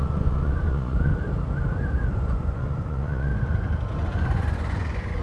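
A motorcycle riding along the road with its engine running, under a steady low wind rumble on the bike-mounted microphone.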